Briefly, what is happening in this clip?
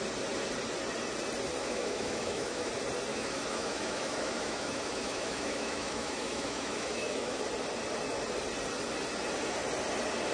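Handheld hair dryer blowing steadily, a continuous rush of air with a faint steady whine in it.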